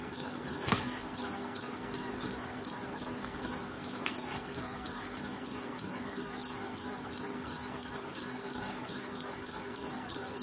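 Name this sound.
insect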